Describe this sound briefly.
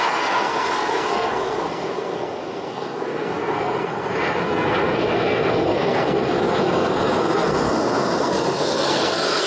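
Model turbine jet engine running at flight power with a high whine and rushing air, heard from the camera on board the model.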